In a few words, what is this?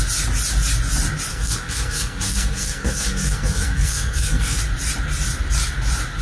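foam brush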